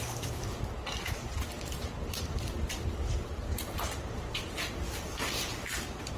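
Irregular footsteps scuffing and crunching on grit and debris over a concrete floor, roughly one a second, over a low steady rumble.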